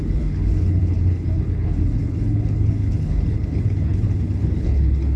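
Steady low rumble of engines and airframe heard inside a Boeing 737-800's cabin as the jet taxis on the ground, its CFM56-7B engines at idle, with a faint steady high whine.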